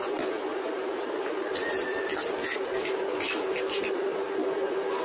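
Crisp pani puri shells being cracked open and eaten, heard as short, scattered crackles and crunches, many of them clustered in the middle, over a steady low hum.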